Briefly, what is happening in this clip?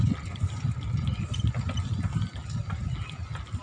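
Wind buffeting the microphone of a camera moving with a bicycle, a low irregular rumble that rises and falls in gusts, under a faint steady whine.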